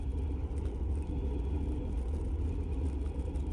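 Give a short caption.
Wind buffeting the microphone of a bike-mounted camera on a fast downhill coast, a steady low rumble that does not let up.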